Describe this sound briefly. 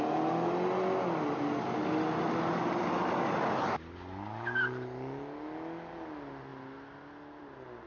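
BMW F20 116i 1.6 hatchback with an aftermarket cat-back exhaust, its exhaust note rising and falling in pitch as the car pulls away under throttle.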